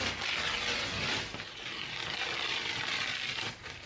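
Green painter's tape being peeled off a painted wall: a long, continuous tearing noise that drops away near the end.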